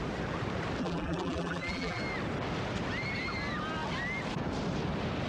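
Steady rush of whitewater in river rapids. A few short rising-and-falling cries from people rise over it, about two, three and four seconds in.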